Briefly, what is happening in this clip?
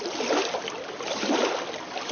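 Small waves lapping and splashing irregularly against stones at the edge of a lake.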